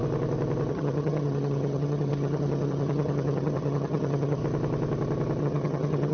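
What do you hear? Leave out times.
2018 Ford Mustang GT's 5.0-litre V8 idling steadily through its quad-tip exhaust just after a cold start, with a fast, even pulse.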